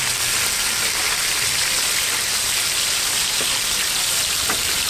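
Spice-coated whole mackerel shallow-frying in oil on a large flat iron hot plate: a steady, loud sizzle, with a few light taps from the spatula turning the fish.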